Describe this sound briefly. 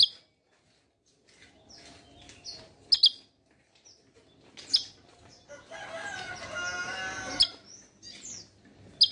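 Javan tesia calling.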